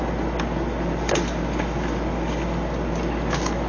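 Steady room hum with a few light clicks and taps from a marker and a pencil being handled on a table. The sharpest knock comes a little over a second in.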